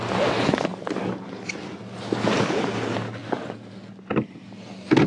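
Steady low hum of the kayak's electric trolling motor, under two loud swells of rushing noise, with a few sharp clicks near the end.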